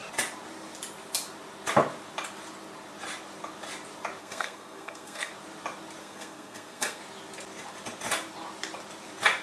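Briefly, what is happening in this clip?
Nessmuk carving knife cutting into a willow spoon blank.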